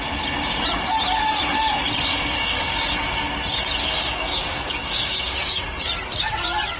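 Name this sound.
rooster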